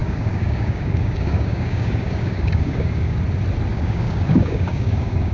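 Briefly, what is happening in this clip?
Wind buffeting the microphone over shallow sea water lapping around a man wading beside a boat.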